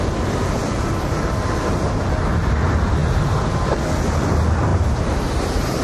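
Strong wind blowing across a camcorder microphone: a steady, rumbling rush with no distinct events.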